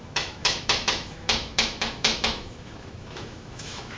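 Chalk writing on a chalkboard: a quick run of about eight short taps and scrapes in the first two and a half seconds, then quiet room tone.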